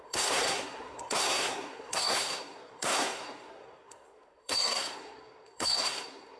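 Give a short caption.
Seven pistol shots from a Ruger American Pistol in .45 ACP knocking down steel plates.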